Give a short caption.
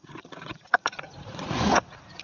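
Loud steady machine noise in long bursts with short breaks, like a power woodworking tool cutting.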